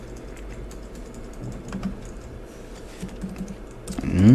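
Typing on a MacBook laptop keyboard: a quick, quiet run of key clicks.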